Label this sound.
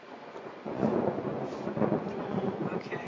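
thunder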